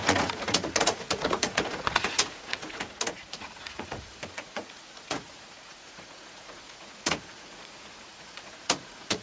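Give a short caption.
Rain falling, with many irregular raindrops tapping sharply close by over a soft steady hiss.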